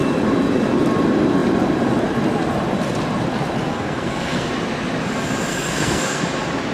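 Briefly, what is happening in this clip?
Train noise in a railway station.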